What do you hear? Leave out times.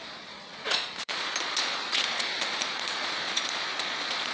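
A steel threaded screw with a plastic knob being turned by hand into a tapped steel block.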